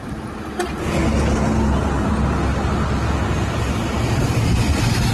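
Road traffic on the highway alongside: steady engine and tyre noise, with a passing vehicle growing louder near the end. A single sharp click about a second in.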